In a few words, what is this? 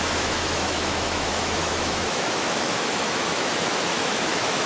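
stream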